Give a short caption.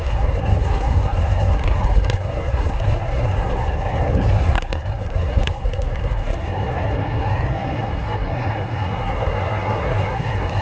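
Steady wind buffeting and road rumble on a handlebar-mounted GoPro of a road bike riding along a street, with scattered clicks and rattles from the bike and mount.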